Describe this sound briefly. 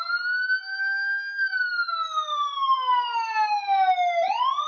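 Emergency vehicle siren, loud and close, sounding in a slow wail.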